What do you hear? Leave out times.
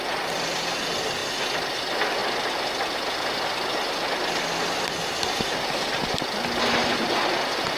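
Steady drone of engines running while mobile cranes unload a fishing boat's catch at the quay.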